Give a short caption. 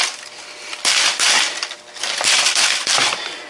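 Broken plastic casing and foil shielding of a smashed Compaq Presario F500 laptop crackling, snapping and clinking as it is pried and pulled apart by hand. The sound is nearly continuous, with a few short pauses.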